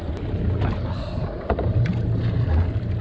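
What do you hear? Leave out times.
Wind rumbling on the microphone over open sea, with a few light knocks as gear is handled.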